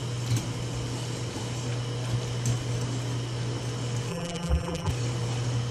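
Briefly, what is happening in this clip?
Wire whisk stirring a thick creamy mixture in a ceramic bowl, with a few light clicks of the whisk against the bowl's side, over a steady low hum.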